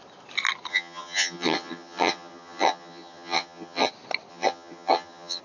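Close-up chewing of a potato crisp topped with a tinned mussel in escabeche: a run of short, irregular crunches, about two or three a second, loudest in the first half and growing fainter.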